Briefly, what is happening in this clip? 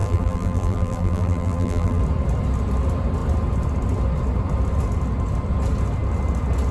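Volvo B7TL double-decker bus with a ZF automatic gearbox, heard from inside while it drives.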